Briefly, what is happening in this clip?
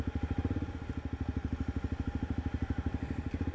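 Honda CRF250 Rally's 250 cc single-cylinder four-stroke engine running at low revs as the motorcycle rolls slowly, slowing down, with a steady rapid putter of firing pulses.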